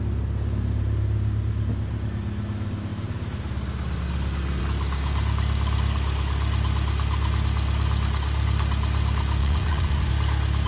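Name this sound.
car engine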